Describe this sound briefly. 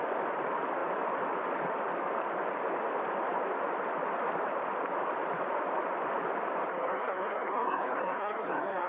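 Shallow rocky stream rushing over stones in small rapids: a steady, unbroken rush of running water.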